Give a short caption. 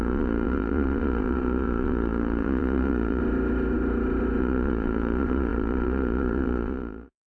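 SCAG V-Ride stand-on mower's engine running at a steady speed, with its front-mounted Umount blower blowing leaves and debris off the curb.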